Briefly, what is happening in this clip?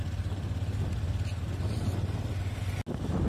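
Outdoor street ambience dominated by wind rumbling on the microphone, with low vehicle engine rumble.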